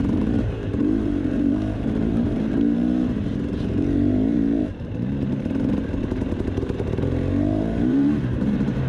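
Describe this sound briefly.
KTM 250 XC two-stroke dirt bike engine being ridden on a trail, the revs climbing and falling again and again as the throttle is worked.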